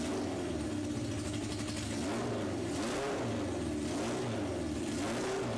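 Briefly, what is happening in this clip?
Honda CB750 SOHC inline-four engine running.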